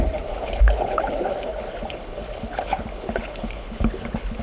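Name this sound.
water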